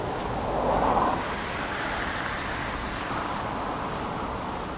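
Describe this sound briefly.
Steady wash of road traffic noise.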